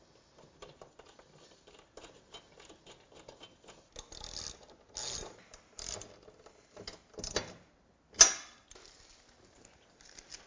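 Ratchet tool clicking in short runs as the mounting brackets are screwed onto the back of a display panel. A few louder scraping noises come in the middle, the sharpest about eight seconds in.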